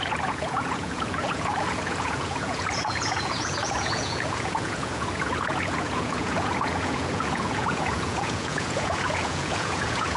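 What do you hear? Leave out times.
Running water babbling steadily, like a small stream, with a few clusters of short high-pitched chirps now and then.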